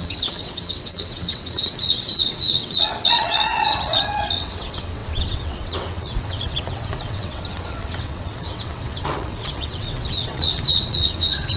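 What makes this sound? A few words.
duckling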